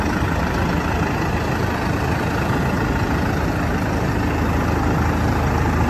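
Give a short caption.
Hino 300 Series light truck's diesel engine idling steadily, a constant low hum.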